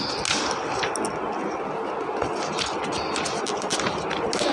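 Paper rustling and scattered light clicks as a paperback textbook's pages are handled and turned, over a steady room hiss.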